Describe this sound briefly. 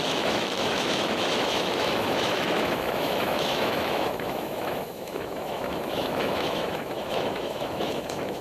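Wind rushing over a helmet camera's microphone as a horse canters.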